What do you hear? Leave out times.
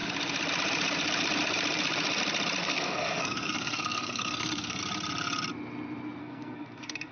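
Drill press running, its bit cutting into square metal tubing held in a jig.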